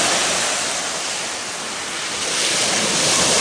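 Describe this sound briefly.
Sea surf breaking on a shingle beach.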